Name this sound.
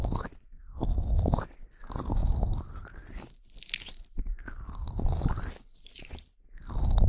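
hands on microphone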